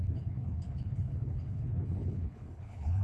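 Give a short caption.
Fox-body Ford Mustang engine running at idle with a deep exhaust rumble.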